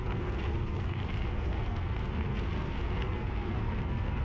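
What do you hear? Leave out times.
Heavy wind rumble on the microphone of a camera moving along a gravel path, with a fine crackle of gravel crunching underneath.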